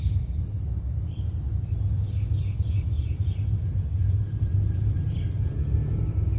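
A low, steady rumble with birds chirping over it several times, including a quick run of chirps about one and a half to two and a half seconds in.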